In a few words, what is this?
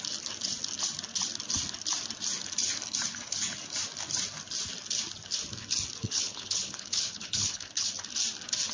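spray bottle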